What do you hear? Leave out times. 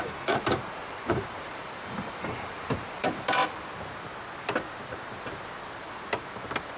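Irregular clicks and knocks from hand work on the service wires at an electric meter socket.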